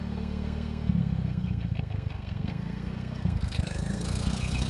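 Low, steady rumble of a small engine, most likely a motorbike moving slowly along the lane. A rise in higher hiss and rattle comes in over the last second and a half.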